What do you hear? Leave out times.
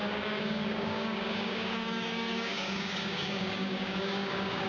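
A field of mini stock race cars running laps on a dirt oval, several four-cylinder engines at once at racing revs. Their pitch rises and falls as cars accelerate off the turns and lift, with passing cars swelling and fading.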